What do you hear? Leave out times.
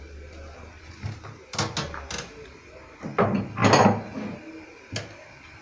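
Irregular knocks and clatters of kitchen handling.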